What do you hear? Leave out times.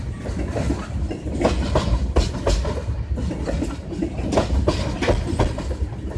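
Freight cars, mostly tank cars, rolling past, their steel wheels clacking over the rail joints in a rapid, uneven run of clicks over a deep rumble.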